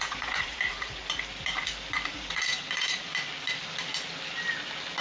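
Chicken pieces frying in butter and oil with a low sizzle, over which a metal spoon clicks and scrapes against the bowl and pan as ground masala paste is spooned in, many quick taps, with a louder knock near the end.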